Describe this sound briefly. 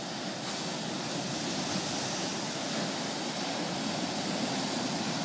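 Ocean surf: a steady wash of waves breaking.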